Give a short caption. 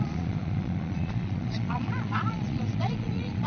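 Steady low hum of refrigerated supermarket meat display cases, with indistinct voices talking on and off in the background.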